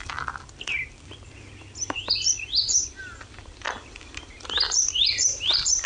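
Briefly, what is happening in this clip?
Footsteps crunching on a dry dirt and gravel trail, with two denser stretches of crunching. Over them, birds call in quick runs of three to five short rising chirps, repeated several times.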